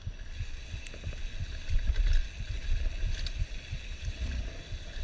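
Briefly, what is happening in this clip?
Wind buffeting the microphone in a continuous uneven rumble during a fast mountain bike descent, with scattered clicks and rattles from the bike jolting over a rough dirt trail.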